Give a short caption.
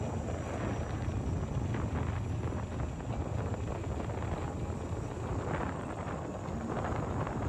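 A vehicle engine running steadily while driving along a road, mixed with wind noise on the microphone.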